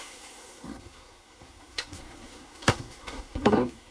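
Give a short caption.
Scattered knocks, thumps and rustles of gear being handled and put away in a wooden boat cabin.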